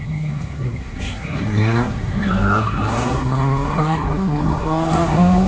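A drift car's engine revving hard, its pitch rising and falling several times, while its tyres squeal as it slides sideways. The engine gets louder about a second in.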